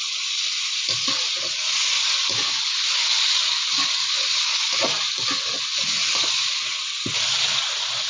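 Chopped tomatoes, ginger and dried plums sizzling in hot ghee in a kadhai, a steady hiss, while a slotted metal spoon stirs them, scraping and knocking against the pan at irregular moments.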